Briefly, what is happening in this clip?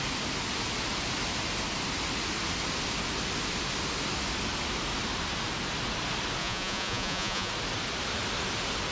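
Large waterfall in heavy flow: a loud, steady rush of falling water.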